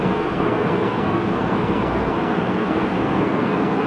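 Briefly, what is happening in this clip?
Electric fan running: a steady, even whooshing hiss with a faint hum underneath.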